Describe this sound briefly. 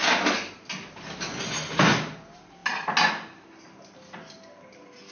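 Kitchen prep noise: a raw chicken is handled and cut with a knife in a glass bowl.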